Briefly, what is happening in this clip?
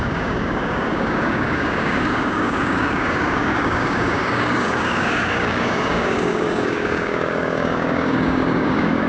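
Boeing 777-300ER's GE90 turbofans running at taxi power: a steady jet hiss and whine.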